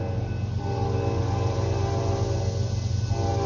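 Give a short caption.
Air horn of an approaching Norfolk Southern diesel freight locomotive sounding in long blasts with short breaks between them, over the steady low rumble of the locomotives' diesel engines.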